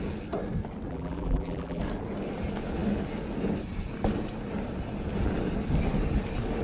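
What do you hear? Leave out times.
Mountain bike rolling along a pebble-surfaced singletrack trail: a steady rush of tyre noise and bike rattle.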